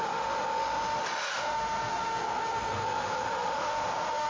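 YES240E small electric water-well drilling rig running while drilling: its electric motor and gearbox give a steady hum and a constant whine as the drill rod turns into the ground. A brief scrape comes about one and a half seconds in.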